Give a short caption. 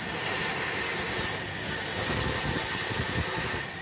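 Bandsaw running and cutting through a thick curved piece of layered wood: a steady mechanical noise.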